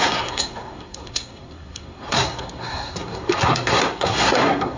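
Clear plastic blister tray crackling and clicking as it is handled, with a sharp snap a little over two seconds in and a dense run of crackling near the end.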